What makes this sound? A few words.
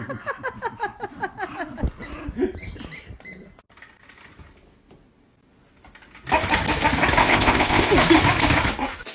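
dog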